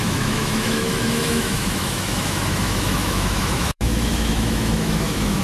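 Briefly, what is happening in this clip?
Steady road noise from a car driving on wet city streets: engine drone and tyre hiss with passing traffic. The sound is broken by three brief, sudden dropouts.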